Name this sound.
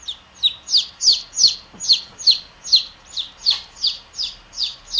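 chick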